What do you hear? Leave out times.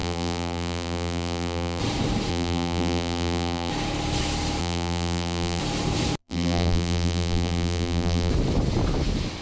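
Water hose spraying a jet of water over a bull, with a steady mechanical drone and hum underneath.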